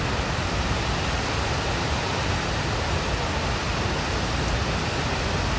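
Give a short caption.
Blue Earth River in flood rushing and churning past the Rapidan Dam: a steady, loud rush of water.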